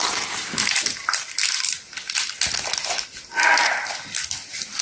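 Small plastic packet crinkling and tearing as it is opened by hand, in faint, irregular crackles.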